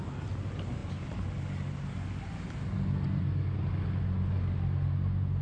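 Road traffic noise from a busy street: a motor vehicle's engine hums low and steady and grows louder about three seconds in.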